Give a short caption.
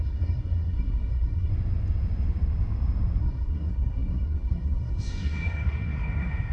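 Low steady rumble.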